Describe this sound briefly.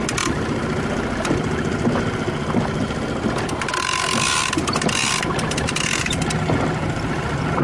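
Big-game fishing reel working against a heavy amberjack on the line: three bursts of mechanical whirring with a steady whine, with scattered small clicks between them.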